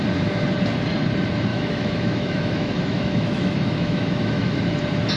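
Gas wok burner running under a steel wok as its cooking oil heats: a steady low rush with a faint steady hum over it, and a couple of light ticks about four and a half seconds in.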